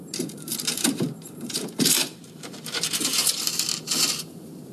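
A thin metal neck chain rattling and clinking as it is passed over and handled, in several runs of small quick clicks.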